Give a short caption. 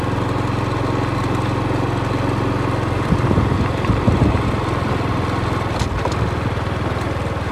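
Small motorcycle engine running steadily while being ridden over a rough dirt road.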